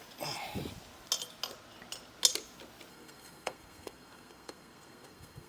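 Scattered light clicks and clinks as the WHILL Ri scooter's frame and fittings are handled by hand, with a soft low thump about half a second in.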